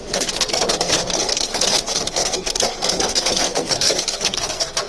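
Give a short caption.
Hailstones pelting a car's windshield and body, heard from inside the car: a dense, rapid, irregular patter of sharp clicks.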